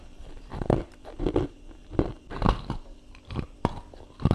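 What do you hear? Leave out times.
Close-miked crunching and chewing of hard freezer frost chunks.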